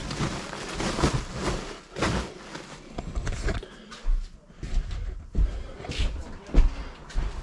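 Irregular thuds and rustling as bulky sacks of used clothing are shifted and set down upright.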